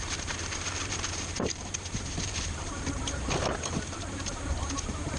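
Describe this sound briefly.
Scattered knocks and clicks of a wooden hand plane and other items being handled on a wooden workbench, about half a dozen sharp ones, over a low steady hum.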